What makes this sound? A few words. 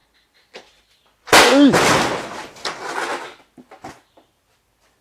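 bang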